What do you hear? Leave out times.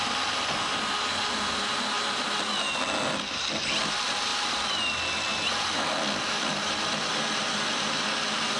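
Cordless drill spinning a carbide double-cut burr, grinding away the edge of a steel strike plate's latch opening.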